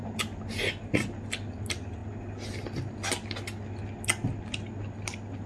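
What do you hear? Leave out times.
A person eating close to the microphone: chewing with wet mouth noises and many short lip smacks and clicks.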